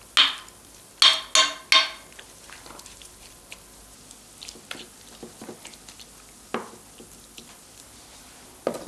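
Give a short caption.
Wooden spoons tossing shredded, seasoned radish salad in a glass bowl, with soft, wet stirring strokes.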